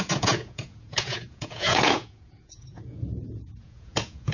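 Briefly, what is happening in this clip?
Nissan Leaf lithium battery modules in metal cases and their spacers being slid down threaded rods and set onto a stack.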